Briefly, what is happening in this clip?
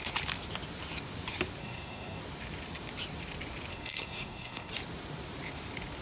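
Small orange-handled craft scissors snipping around a small paper image: scattered short, sharp snips with pauses between.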